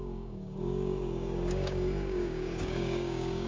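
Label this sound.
UTV engine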